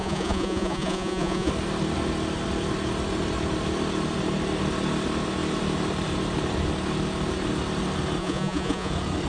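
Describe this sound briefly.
Motorcycle engine running steadily while riding along a road, with wind and road noise over the microphone.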